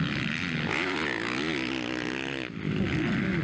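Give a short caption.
Motocross bikes' engines revving hard and falling back again and again as they race around a dirt track, the pitch rising and dropping with the throttle.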